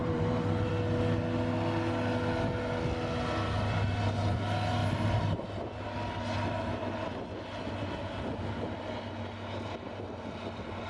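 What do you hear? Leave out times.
Claas Jaguar self-propelled forage harvester working under load, chopping grass and blowing it up the spout into a trailer, with the engine of the tractor pulling the trailer alongside: a loud, steady engine and machinery drone with a whine.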